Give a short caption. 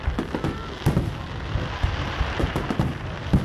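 Aerial firework shells bursting in a fast, uneven string of bangs over a steady noisy background.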